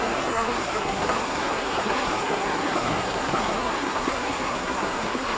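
Shallow, fast river rushing over rocks and mud: a steady, even noise of flowing water. The sound cuts out for a moment near the end.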